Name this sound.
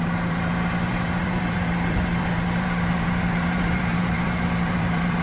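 machine hum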